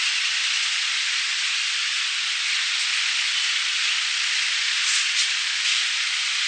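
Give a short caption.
Fingers rubbing and scratching through hair on the scalp during a head massage: a steady close rustle.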